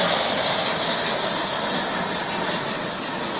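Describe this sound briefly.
Vintage Carlisle & Finch No. 45 2-inch-gauge tinplate electric locomotive and freight cars running on the track, the motor whirring and the brass wheels running on the rails.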